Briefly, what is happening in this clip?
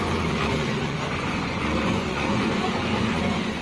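JCB backhoe loader's diesel engine running while the front loader bucket works loose earth.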